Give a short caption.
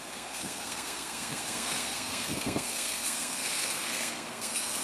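Inland motor cargo ship moving slowly through a lock chamber: a steady rush of stirred-up water and wind, with a faint engine hum at times and several short gusts buffeting the microphone.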